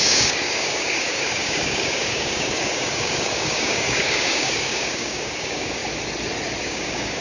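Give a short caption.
Surf washing on the beach and wind on the microphone.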